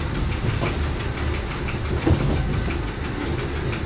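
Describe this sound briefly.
Running sound of a metre-gauge Rhaetian Railway electric motor coach heard from its cab: a steady low rumble from the running gear, with occasional sharp clicks of the wheels over the rails.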